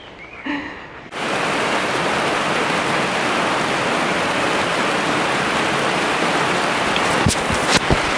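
Heavy rain falling steadily, cutting in suddenly about a second in. A few sharp taps near the end.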